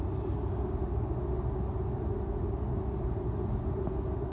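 Steady road noise of a car driving at motorway speed, heard from inside the cabin, mostly a low, even noise of tyres and engine.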